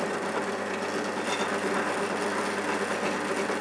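Bench drill press running steadily, its bit boring the tang hole into a wooden knife-handle block.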